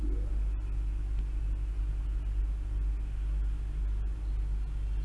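Steady low hum and rumble in the background, with no distinct events.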